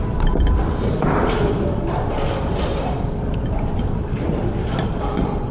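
A heavy ceramic udon bowl set down on a tray: two sharp knocks about half a second in, the second the loudest and briefly ringing, then a few faint clinks of chopsticks and tableware near the end.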